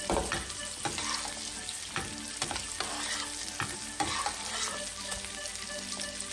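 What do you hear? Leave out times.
Steak sizzling steadily in hot oil and melted butter in a frying pan while it is basted, with a metal spoon clicking and scraping against the pan at irregular moments as the fat is spooned over the meat.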